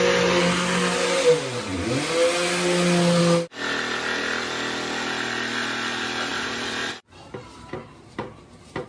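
Electric jigsaw cutting a wooden board. Its motor runs steadily, its pitch dips briefly under load about one and a half seconds in, and it stops abruptly; a second cut follows. For the last couple of seconds, quieter irregular brush strokes on the board.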